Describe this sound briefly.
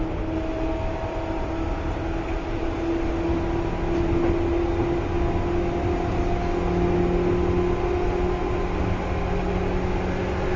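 Seibu 2000 series electric train running, heard from inside the car: a steady rumble of wheels on rail under a whine from the motors and gears. The whine holds its pitch.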